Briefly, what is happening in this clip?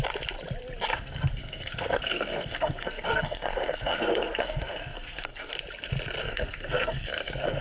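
Underwater sound picked up by a camera under water.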